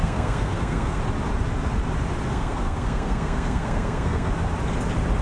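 Steady low rumble of city traffic, with wind buffeting the microphone.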